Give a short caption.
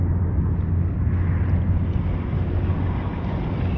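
Steady wind and lapping water on an open shallow flat.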